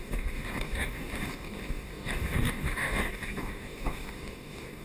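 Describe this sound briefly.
Rustling and handling noise from a camera being moved low among leaves and brush.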